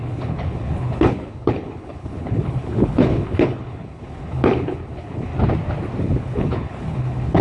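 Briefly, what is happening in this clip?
Aerial fireworks shells bursting: about a dozen sharp bangs at uneven intervals, often in quick pairs, some with short echoing tails, over a low steady hum.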